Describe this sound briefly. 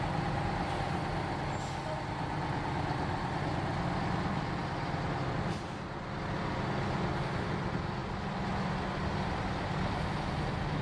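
Heavy diesel truck engines running as several big trucks, among them an FTF recovery truck, drive slowly past.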